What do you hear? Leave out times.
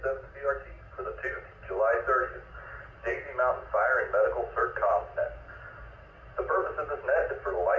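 A net control operator's voice received over the AnyTone 578 two-way radio: thin, narrowband speech from the radio's speaker, coming in phrases with short pauses.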